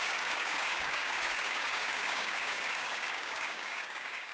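An audience applauding a speaker at the end of a talk, a dense clapping that fades gradually toward the end.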